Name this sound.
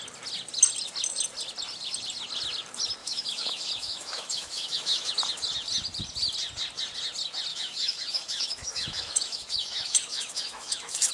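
birds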